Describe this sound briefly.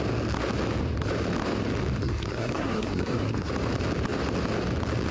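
Fireworks display.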